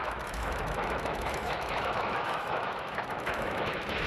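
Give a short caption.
Continuous loud rumbling roar that follows the demolition blast at the base of a concrete mine-shaft headframe, as the tower begins to topple.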